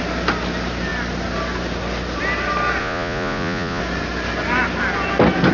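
Arena crowd murmuring, with faint distant shouts around the middle, over a steady low hum. A loud voice cuts in just before the end.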